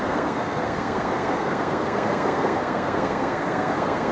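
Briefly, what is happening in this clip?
Steady rush of a fast mountain river's white-water rapids.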